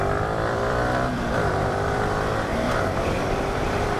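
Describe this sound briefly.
Yamaha R15 V3 motorcycle's 155 cc single-cylinder engine accelerating hard from a standstill, its pitch rising through the revs.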